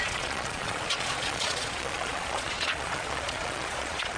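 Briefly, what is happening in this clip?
Shallow stream water trickling.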